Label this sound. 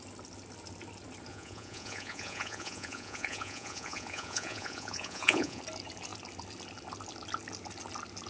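spoon and pan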